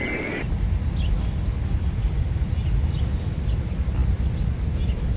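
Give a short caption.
Outdoor nature ambience that changes abruptly in sections. It starts as a low rumbling noise.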